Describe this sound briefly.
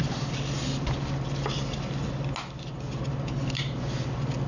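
Plastic clicks and snaps as a rubberized snap-on case is handled and pressed onto a T-Mobile G1 phone, with a few sharp louder snaps, over a steady low hum.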